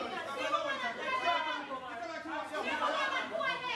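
Several people talking loudly over one another in a heated argument, voices overlapping without a break.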